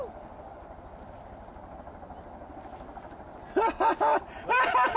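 People laughing: two bursts of quick, rhythmic ha-ha pulses in the last two seconds, the second burst louder and longer. Near the start there is a single short rising-and-falling vocal whoop.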